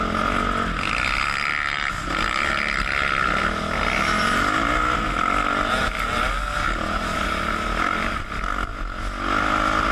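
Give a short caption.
Sport quad's engine running under changing throttle, heard from the rider's helmet with wind rumbling on the microphone.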